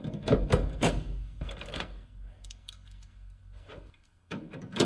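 Aluminium door-sill strip being set back into a riveted aluminium airframe by hand: a run of light metal knocks and clatters, bunched in the first two seconds and again near the end.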